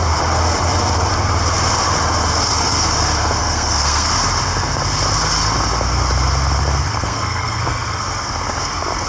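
Outdoor wind noise over a steady low rumble; the rumble eases off about seven seconds in.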